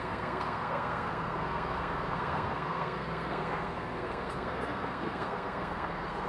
Overath, Deutschland - overath, station, trains
At the station. The sounds of a train arriving and depart and another train arriving with people bailing out.
soundmap nrw - social ambiences and topographic field recordings
Overath, Germany, 22 April, 13:02